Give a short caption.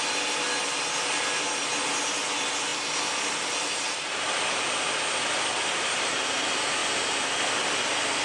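Bosch GTS 10 XC table saw running steadily, its blade cutting through a wooden board fed by hand.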